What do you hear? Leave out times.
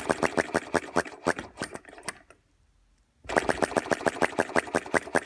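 Duclos fire-eater (flame-sucker) model engine running, with a fast, even rhythm of sharp ticks from its cycle as the flame is drawn into the cylinder.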